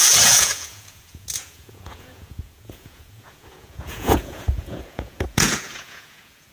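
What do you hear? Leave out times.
Borracho No 6 ground firework hissing as it sprays sparks.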